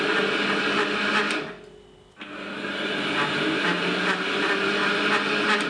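Bernardo Profi 400 metal lathe running under power feed while a threading tool cuts a screw thread, with chips coming off the work. The running noise drops away briefly about one and a half seconds in, returns for a second pass, and falls away again near the end.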